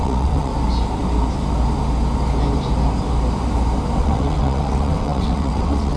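Interior running sound of a JR East 209 series electric commuter train, heard from inside the motor car: a steady rumble of wheels and running gear with an even hum at a constant pace, and a few light clicks.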